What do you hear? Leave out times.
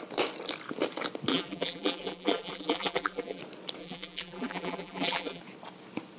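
Close-miked eating: irregular crunching and wet chewing as a thick grey paste is eaten off a spoon.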